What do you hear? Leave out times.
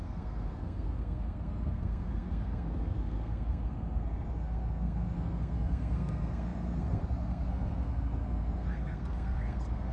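Steady low rumble of road and engine noise inside a car's cabin at freeway speed.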